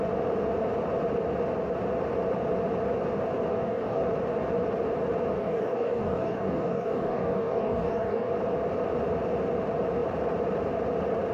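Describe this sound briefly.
Airliner cabin noise: the steady drone of the jet engines and rushing air heard from inside the cabin, with a constant hum, unchanging throughout.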